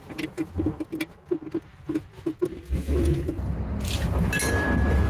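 A run of light clicks and taps from metal workshop parts being handled, then a steadier low rumble with a sharp clink about four and a half seconds in.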